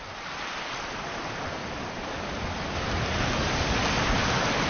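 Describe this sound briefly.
Steady, even rushing noise, like rain or running water, that fades in and slowly grows louder.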